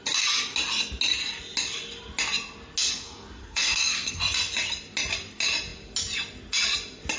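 Metal spoon scraping and tapping against a ceramic plate and glass bowl as mint masala paste is knocked off into the bowl: an irregular string of sharp clinks and scrapes, about two to three a second.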